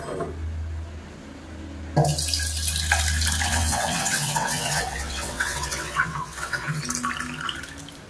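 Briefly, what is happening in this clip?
Thin, hot rasam poured from a kadai into a stainless steel bowl, splashing and gurgling.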